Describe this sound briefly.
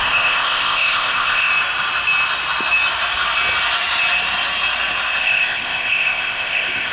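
Model train running on the layout's track: a steady electric-motor whir with a wavering high whine and the light rolling of wheels on rails, broken by a few small clicks.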